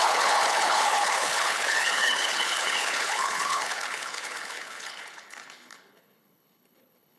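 Studio audience applauding, fading out about five and a half seconds in and then dying away to near silence.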